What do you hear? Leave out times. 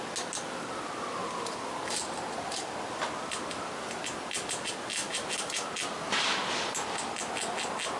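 Eastern gray squirrel chewing fruit.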